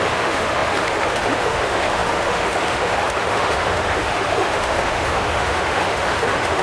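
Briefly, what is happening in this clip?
Shallow stream running over rocks, heard close to the water: a steady, even rushing and burbling.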